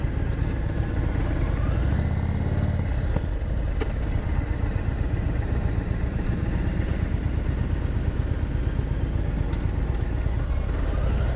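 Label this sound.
motorcycle engine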